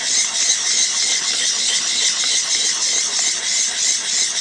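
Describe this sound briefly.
Steel chip breaker from a hand plane rubbed back and forth on the coarse 300-grit side of a sharpening stone, a steady gritty scraping that swells slightly with each stroke. The edge is being honed to straighten its dinged edge with a secondary bevel.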